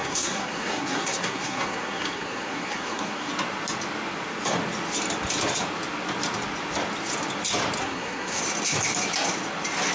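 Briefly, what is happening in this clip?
Metal clicks and clinks from an adjustable wrench bending the copper tube ends of an air-conditioner A-frame coil back and forth to break them off. Four sharper knocks or snaps stand out, spread through the stretch.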